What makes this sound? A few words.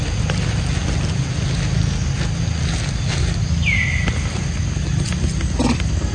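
animal call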